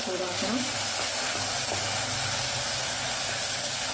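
Tomato paste frying with onions and spices in oil in a non-stick pan: a steady sizzle and hiss, with a few light scrapes and taps as a spatula stirs it.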